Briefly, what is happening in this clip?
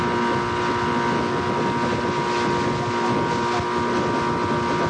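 Motorboat engine running at a steady pace with an even, unchanging drone, with wind rushing over the microphone.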